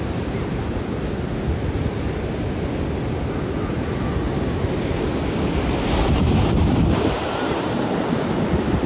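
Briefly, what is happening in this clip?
Ocean surf breaking on a sandy beach, a continuous wash of waves.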